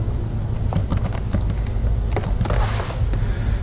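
Typing on a computer keyboard: irregular key clicks as a word is typed into a code editor, with a low steady hum underneath.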